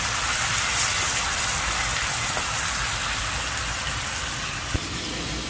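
Onions, sweet peppers and tomatoes sizzling steadily in a frying pan as a wooden spatula stirs them, with a single knock a little over four and a half seconds in.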